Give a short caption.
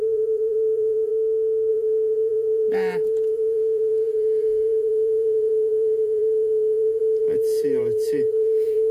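A Yamaha KX-650 cassette deck playing a 440 Hz test tone from a test tape, one steady pure tone. The tape speed is being trimmed and the tone sits close to 440 Hz, a sign that the speed is nearly correct.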